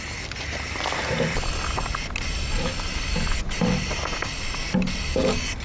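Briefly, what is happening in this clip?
Aerosol can of spray lacquer hissing through a trigger-grip spray-can adapter, with many brief breaks as the trigger is let off and pressed again. Wind rumbles on the microphone underneath.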